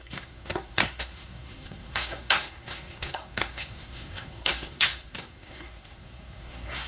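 A deck of tarot cards being shuffled by hand: a run of quick, irregular card slaps and flicks that thins out near the end.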